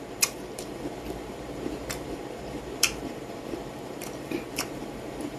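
A man chewing a bite of raw guava with his mouth closed: a few faint, scattered crisp crunches and clicks.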